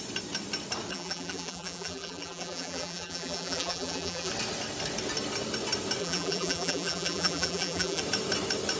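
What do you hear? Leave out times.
Plastic drinking straw making machine running.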